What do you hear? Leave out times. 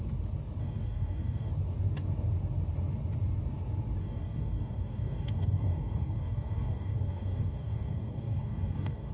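Steady low rumble of a passenger train running along the track, heard from inside a coach, with a few sharp clicks scattered through it.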